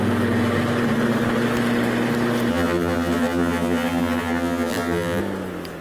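Cobra MX3440V 40V cordless lawnmower's electric motor and blade running with a steady hum while mowing grass, then winding down with falling pitch after a click about four and a half seconds in.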